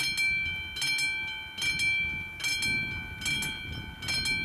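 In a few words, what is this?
crossing bell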